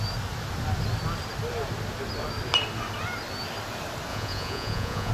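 A bird chirping over and over, one short high call about every second, over distant voices and a low outdoor rumble. A single sharp click about halfway through.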